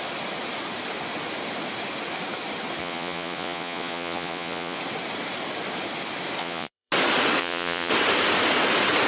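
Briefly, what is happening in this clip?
River water rushing over rocks in shallow rapids, a steady rush.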